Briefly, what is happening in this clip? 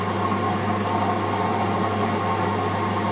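LG Direct Drive front-loading washing machine taking in water: a steady hum with water rushing into the machine.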